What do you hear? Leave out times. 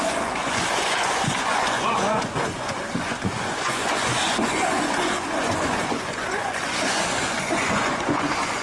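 Ice hockey in play: skates scraping and carving on the ice, with scattered sharp clacks of sticks and puck, and players' voices calling out.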